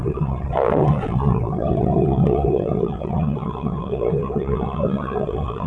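Motorcycle engine running steadily while riding, mixed with wind and traffic noise. There is a short rush of noise about half a second in.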